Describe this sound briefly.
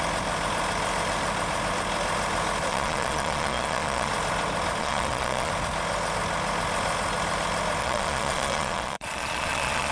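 A New Holland Versatile 9684 four-wheel-drive tractor's diesel engine running steadily.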